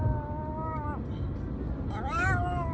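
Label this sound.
dog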